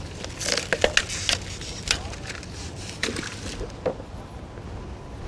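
Handling noises from a plastic pop bottle filled with liquid nitrogen being capped and lowered into a water-filled plastic trash can: a quick run of sharp clicks and knocks, then two more knocks as the can's lid goes on, then quiet.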